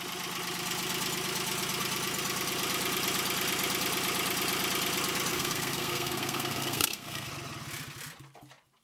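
Yanmar 3T72HA three-cylinder diesel tractor engine running steadily at a low governed speed. About seven seconds in it stops, running down over a second or so to silence.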